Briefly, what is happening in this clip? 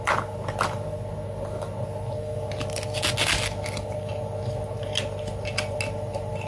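Plastic toy food pieces clicking and clattering as they are picked up and handled by hand: a quick run of clicks early on.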